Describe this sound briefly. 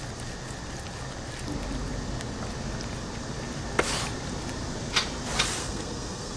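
Gloved hands rubbing mustard over raw whole chickens.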